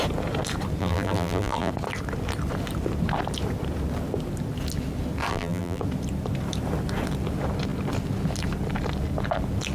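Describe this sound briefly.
Close-miked eating of soft Black Forest cake with cream: wet chewing and mouth smacks, with irregular sharp clicks from the metal spoon in the mouth and against the cake board.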